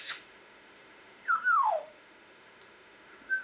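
African grey parrot calling: a short breathy burst at the start, then a loud whistled call that slides down in pitch about halfway through, and a brief falling whistle near the end.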